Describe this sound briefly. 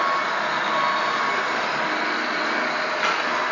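Diesel engine sound from a radio-controlled scale Scania R500 truck's onboard sound unit, played through a small speaker as the truck rolls slowly down a ramp with a low-loader in tow, over a steady background hall noise.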